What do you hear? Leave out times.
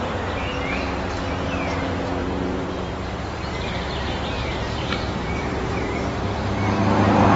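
Birds chirping over a low steady hum.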